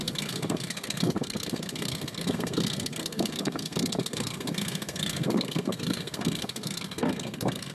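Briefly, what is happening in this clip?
Albatros D.Va biplane's engine idling on the ground with its propeller turning, a steady running sound with an uneven beat that swells and dips.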